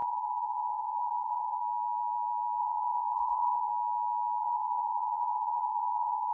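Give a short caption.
Emergency Alert System attention signal.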